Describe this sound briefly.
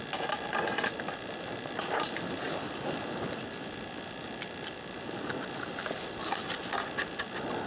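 Scattered sharp clicks and crackles over a steady hiss: leaves and twigs crackling and snapping as someone moves through dense undergrowth.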